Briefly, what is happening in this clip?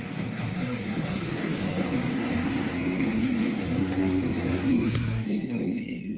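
Street traffic: motor vehicle engines running and revving close by, their pitch shifting throughout.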